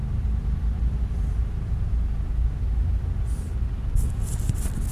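Steady low background rumble. From about four seconds in, light clicks of hands handling a smartwatch on a cloth surface, ending in one sharper thump near the end.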